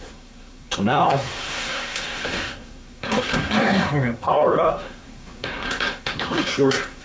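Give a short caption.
Scattered light metallic clicks and clinks of screws and a metal fan panel being handled and fitted to a radio chassis.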